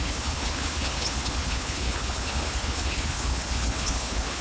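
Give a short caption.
Open-field ambience: scattered short, high bird chirps and ticks over a steady low rumble of wind on the microphone.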